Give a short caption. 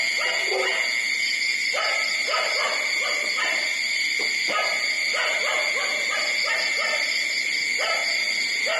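Newborn puppies whining and squeaking in short cries as they jostle to nurse from their mother.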